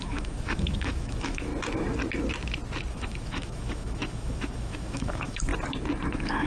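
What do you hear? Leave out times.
Close-miked chewing of raw yellow stingray liver, with many scattered sharp mouth clicks.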